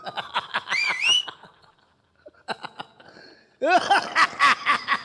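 A man laughing in two bouts. The second bout, starting about three and a half seconds in, is the louder, a quick run of ha-ha pulses.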